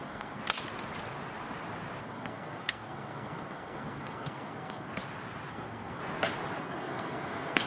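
Dry sticks and twigs cracking and snapping at irregular moments, each one sharp and short, as sticks are gathered for a campfire. A quick run of high chirps comes near the end.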